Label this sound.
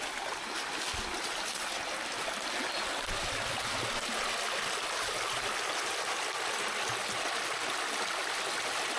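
stream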